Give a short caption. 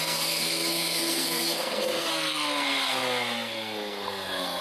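Gas-powered cut-off saw with an abrasive disc cutting through a rusty steel I-beam at full throttle.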